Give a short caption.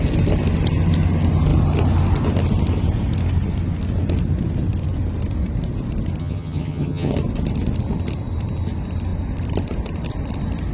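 Bicycle ridden along a paved path, heard from a handlebar-mounted camera.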